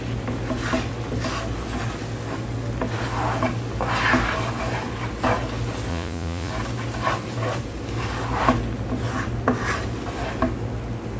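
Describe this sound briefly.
Wooden spatula stirring and scraping thick milk reduced to khoya in a metal pan, in irregular strokes against the pan's bottom and sides, kept going so the mass does not stick to the bottom. A steady low hum runs underneath.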